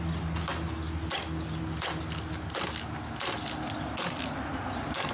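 A series of sharp mechanical clicks, about one every 0.7 s, from a cordless combi drill stalled on a 12 mm stainless coach screw that it cannot drive.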